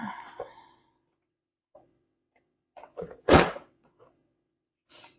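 Plastic press-down vegetable chopper being forced shut on celery: a sharp knock, then the celery crunching through the blade grid, with one loud thunk about three seconds in and a few plastic clicks near the end.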